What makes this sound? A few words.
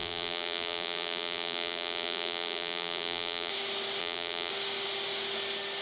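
table saw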